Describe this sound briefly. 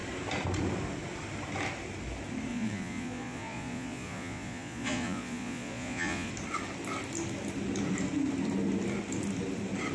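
Battered suseeyam balls deep-frying in hot oil in a kadai, the oil sizzling and bubbling steadily. A metal ladle clinks against the pan several times as the balls are turned.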